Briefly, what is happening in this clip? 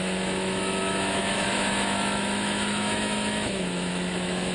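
SEAT Supercopa race car's engine running hard under racing load, heard from inside the cabin. The note falls and climbs again as the revs change, with several short dips, as at gear changes or lifts for corners.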